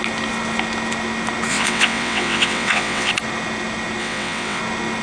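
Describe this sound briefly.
Steady electrical hum.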